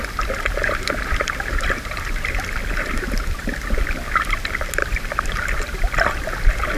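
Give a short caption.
Underwater ambience heard through a GoPro's housing.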